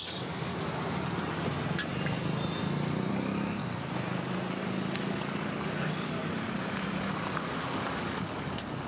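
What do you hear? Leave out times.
Steady road traffic noise with vehicle horns honking now and then.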